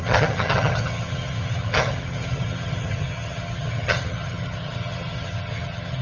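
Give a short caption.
Hitachi hydraulic excavator's diesel engine running steadily.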